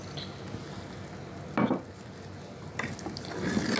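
Steel spoon stirring hot milk and custard in a steel pot over a low hiss, with a sharp clink about one and a half seconds in. Scraping and clinking of the spoon against the pot build up near the end.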